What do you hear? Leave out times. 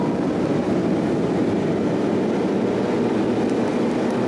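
Motorcycle engine running steadily while the bike is ridden at cruising pace, heard from the riding bike with wind and road noise over it.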